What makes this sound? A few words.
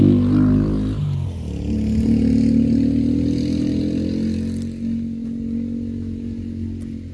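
engine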